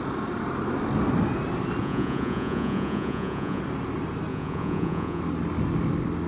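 Steady low engine hum of slow, dense motor traffic, heard from a scooter edging along between two large coaches.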